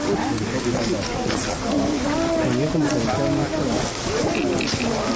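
Indistinct talk of several people, with voices overlapping, and a few scattered sharp clicks.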